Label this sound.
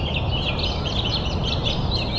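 bird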